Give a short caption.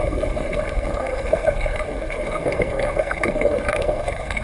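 Underwater sound picked up by a dive camera in its housing.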